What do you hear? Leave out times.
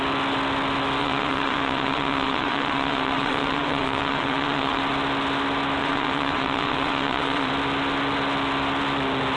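Vehicle engine running at cruising speed on a gravel road, under heavy road and wind noise.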